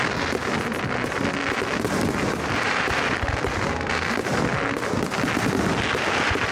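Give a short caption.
Fireworks display: a dense, continuous run of bangs and crackling.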